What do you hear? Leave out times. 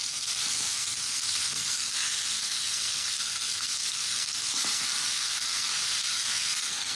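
Chef's knife cutting vegetables on a cutting board.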